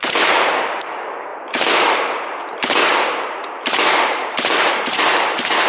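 Saiga 12 semi-automatic 12-gauge shotgun fired eight times in an uneven string, the shots coming quicker in the second half. Each shot is followed by a long echo dying away.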